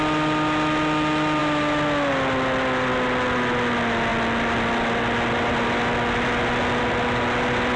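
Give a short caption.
Model flying wing's motor and propeller heard from on board: a loud, steady whine over rushing air.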